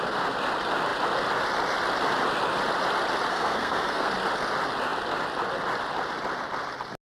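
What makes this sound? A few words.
tape noise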